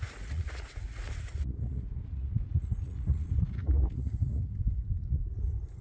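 Wind buffeting a phone's microphone: an irregular low rumble with soft thumps, and a hiss that stops suddenly a little under one and a half seconds in.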